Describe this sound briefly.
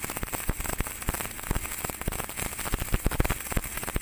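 MIG welding arc crackling steadily as a weld bead is run on steel.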